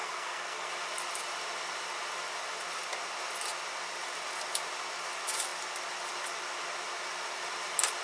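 Rubber screen spline being pressed by hand into the channel of a screen frame: a few faint clicks and scrapes over a steady hiss.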